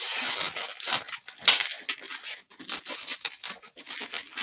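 Latex 260 modelling balloons rubbing against each other and against the hands as a bubble is twisted and locked onto an ear twist, a quick run of irregular short scrapes with one sharp click about one and a half seconds in.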